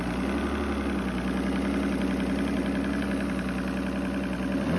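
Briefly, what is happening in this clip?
Evinrude Ficht Ram 250 hp V6 two-stroke outboard idling steadily.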